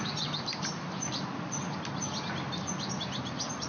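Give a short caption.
Small birds chirping steadily in the trees, many short, high notes in quick succession, over a low steady hum with a few sharp clicks.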